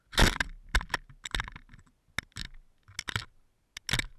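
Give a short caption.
Underwater clicking and crackling.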